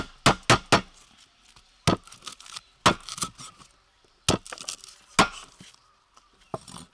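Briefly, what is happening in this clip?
Cleaver chopping on a thick wooden chopping block: sharp knocks, many in quick runs of several strokes with short pauses between. It is cutting eel into chunks and green stalks into short lengths.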